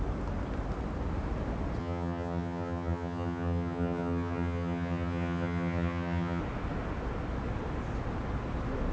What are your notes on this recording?
the city, the country & me: december 4, 2013